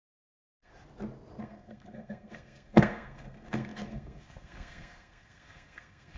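After a second of dead silence, hands handle hard plastic: a small plastic slide box is pulled out of its moulded slot in a hard plastic carrying case, giving rubbing and clattering with a sharp knock about two and a half seconds in and a smaller one a second later.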